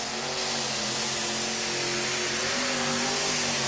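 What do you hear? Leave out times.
Multi-engine modified pulling tractor at full throttle, dragging the weight sled down the track. A loud, steady engine howl whose pitch wavers slightly.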